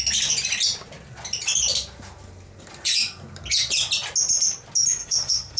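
Lovebirds calling: bursts of high-pitched squawking chatter, then a run of short, repeated high calls, about three a second, in the last second and a half.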